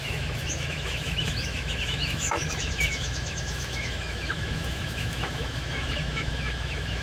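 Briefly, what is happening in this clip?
Small birds chirping over outdoor background noise.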